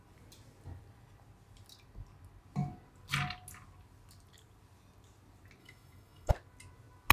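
Soaked chana dal (split chickpeas) squishing and shifting as a hand pushes it around in a pressure cooker pot, in a few soft wet rustles. A sharp knock comes about six seconds in, followed by two short clicks near the end.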